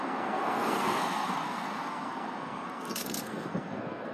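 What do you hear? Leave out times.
Road traffic passing close by on a busy street.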